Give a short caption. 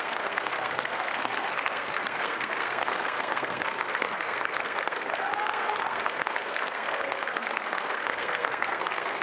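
A large crowd applauding steadily in a long ovation, with a faint call or two above the clapping.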